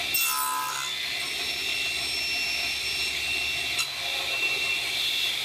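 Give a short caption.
Table saw running steadily.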